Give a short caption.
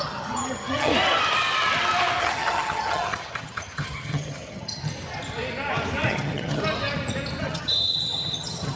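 A basketball bouncing on a hardwood gym floor amid overlapping voices and shouts of players and spectators.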